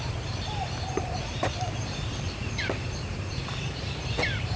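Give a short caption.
Outdoor ambience: scattered short bird chirps and a few sharp clicks over a steady low rumble.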